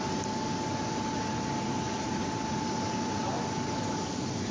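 Loud, steady noise of a commercial kitchen's exhaust hood fan and gas burners running. A thin steady tone runs through it and stops near the end.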